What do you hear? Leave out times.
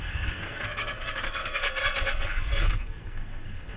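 Wind rushing over the microphone of a BMX coasting fast down a paved road, with tyre noise on the asphalt. The rush swells and eases as the speed changes.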